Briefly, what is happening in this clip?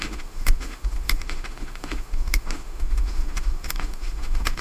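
Rubber bands being stretched over and snapped onto the pins of a plastic Rainbow Loom, with fingers tapping on the loom.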